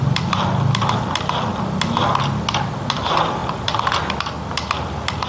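Cheap remote-control toy dump truck driving across a wooden tabletop: its small electric motor and gearbox hum steadily under rapid, irregular clicking.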